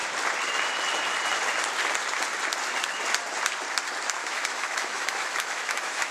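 Audience applauding steadily, a dense patter of many hands clapping, easing a little toward the end.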